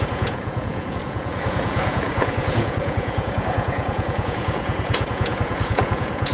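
A small vehicle engine running steadily at low speed, with an even low pulse and a few faint clicks.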